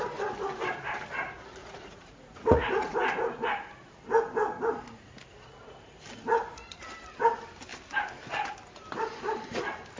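A dog barking repeatedly in short runs of barks, with a single loud thump about two and a half seconds in.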